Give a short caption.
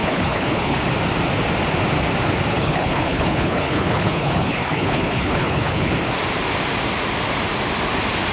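Water rushing over Niagara's Horseshoe Falls, a loud steady wash of noise.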